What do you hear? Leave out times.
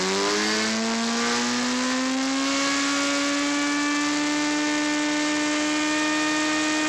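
Yamaha R1 inline-four engine revved during a stationary burnout. It gives a few blips.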